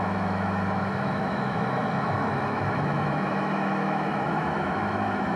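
Arena crowd cheering after a goal, a steady roar with low held notes underneath that change pitch several times. It breaks off suddenly near the end.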